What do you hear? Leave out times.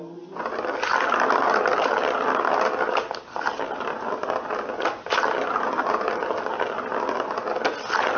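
Plastic ball rolling round and round the plastic track of a circular cat scratcher toy as a cat bats it, a continuous rolling rattle with occasional sharp clicks.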